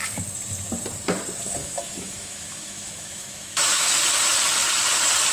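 Washed sponsali onions frying in extra-virgin olive oil in a pan. First come a few light knocks as the onions go into the pan. Then, about four seconds in, a loud, steady sizzle starts abruptly.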